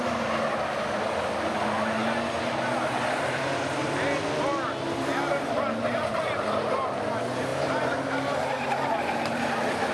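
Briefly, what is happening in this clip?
A field of V8 dirt-track saloon cars racing on a speedway oval. Several engines are heard at once, their revs rising and falling again and again as the cars power out of the turns.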